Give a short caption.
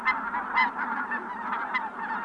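A large flock of Ross's geese calling continuously: a dense, unbroken chorus of many overlapping honks.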